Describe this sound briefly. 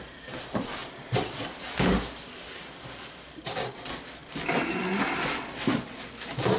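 Cardboard box and styrofoam packing being handled: scattered light knocks and rustling.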